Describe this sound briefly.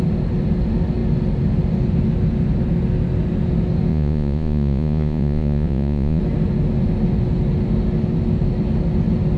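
Airbus A320-232's IAE V2500 turbofan engines at idle, heard from inside the cabin: a steady low drone with a thin constant hum over it.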